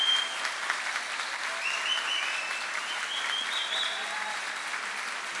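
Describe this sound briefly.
Large audience applauding in a long, steady round of clapping, with a few voices cheering over it.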